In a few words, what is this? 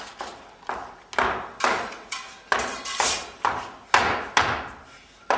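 flamenco percussion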